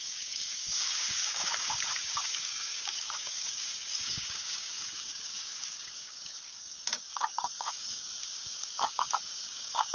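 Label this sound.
frying food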